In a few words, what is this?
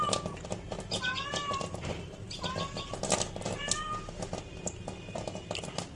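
cat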